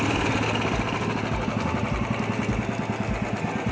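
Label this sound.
motorcycle engine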